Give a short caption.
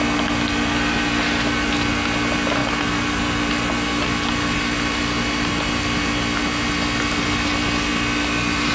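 Steady electrical hum and hiss, with a few faint clicks.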